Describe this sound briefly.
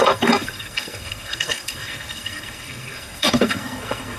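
Steel leaf-spring pack being pried at with a long metal bar on a wooden bench.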